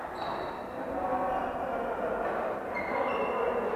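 Echoing badminton-hall ambience with several games in play: distant voices and a few short high squeaks of court shoes on the floor, one about half a second in and more near the end.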